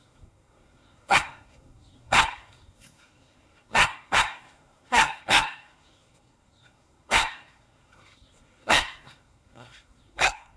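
Jack Russell-type terrier barking: about nine short, sharp barks, spaced irregularly, some in quick pairs.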